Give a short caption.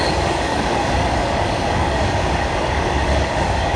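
Indian Railways electric-hauled goods train passing close by with a steady heavy rumble and wagon clatter.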